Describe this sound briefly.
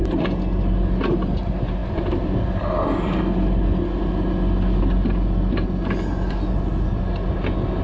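Bucket truck engine running steadily, with scattered knocks and clicks from work in the bucket.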